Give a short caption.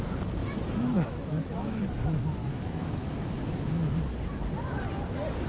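Steady rush of splashing pool water and fountain spray.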